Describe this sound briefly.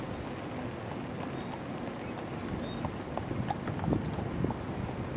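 Wind buffeting the microphone and road noise from a moving bicycle, with a faint steady hum.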